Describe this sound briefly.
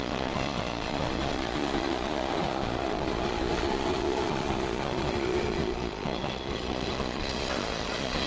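A JR 113 series electric train pulling out of a station platform. Its motor whine rises steadily in pitch as it gathers speed, and its wheels make repeated clacks over the rail joints as the cars pass close by.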